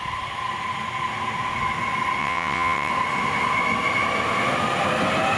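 Electric train on the Utsunomiya Line getting under way: its traction motors give a whine of several tones that rises in pitch as it gathers speed, over the rumble of wheels on rail, getting louder toward the end.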